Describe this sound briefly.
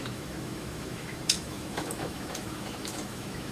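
Scattered small clicks and ticks over a low steady hum.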